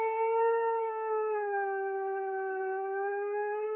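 Husky howling one long unbroken note that wavers slightly in pitch: a protest howl in answer to being told to get out of the bathtub.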